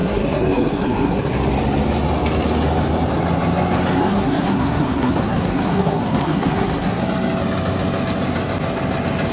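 Tractor engine running steadily with a tractor-driven straw reaper: a loud, even engine hum under a rushing noise.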